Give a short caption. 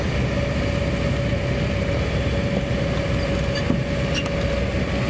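Kobelco SK200 excavator's diesel engine running steadily under load as the machine crawls on its tracks up the tilted deck of a self-loader truck. A steady tone runs over the engine, with a few sharp clanks here and there.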